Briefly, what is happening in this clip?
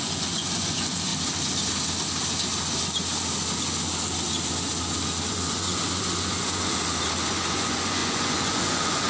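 Combine harvester cutting wheat: its diesel engine and turning header running steadily under load. The sound grows slowly louder as the machine draws close.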